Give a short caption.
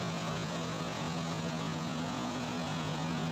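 Rice milling machine running steadily: a constant low hum under a dense rushing noise as milled rice grains stream down the screen chute into a sack.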